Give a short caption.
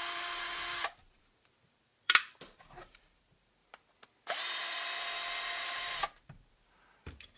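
Hilti cordless screwdriver backing screws out of a DeWalt impact driver's plastic housing.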